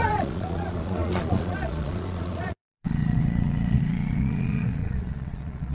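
A diesel engine running at a backhoe loader while a crowd of men talk and shout over it. After a brief break the engine is heard running more strongly on its own, with a thin high whine that rises slightly near the end.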